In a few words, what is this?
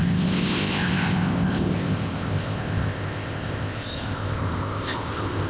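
vehicle engine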